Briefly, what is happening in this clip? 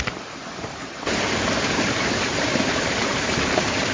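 Mountain stream rushing steadily over rocks.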